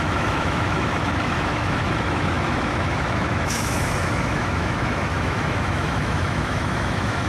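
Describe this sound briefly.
Diesel truck engines idling steadily.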